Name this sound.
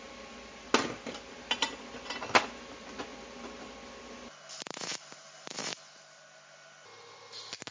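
welding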